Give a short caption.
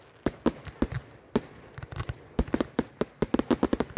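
Firework display: a continuous barrage of sharp bangs and crackles from aerial shells bursting, in dense clusters with short lulls between.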